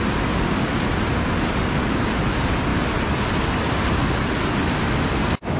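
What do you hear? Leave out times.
Loud, steady rush of whitewater as a kayak runs a river ledge rapid.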